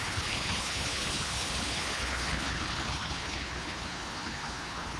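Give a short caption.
Road traffic on a rain-soaked street: cars passing one after another, each a rising and falling swish of wet tyres over a low engine hum.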